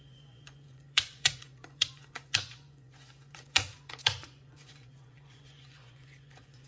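Kitchen knife chopping through lemongrass stalks onto a round wooden cutting board: about seven sharp knocks of the blade striking the wood, in the first half, over a steady low hum.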